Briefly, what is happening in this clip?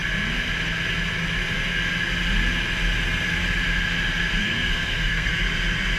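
440 super stock racing snowmobile's two-stroke engine running flat out, holding high revs with little change in pitch.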